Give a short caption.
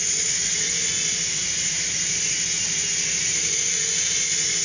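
Revell Roxter RC helicopter's small electric motors and rotors spinning with a steady high whine and hiss.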